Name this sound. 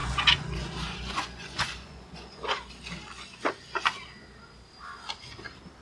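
hand tools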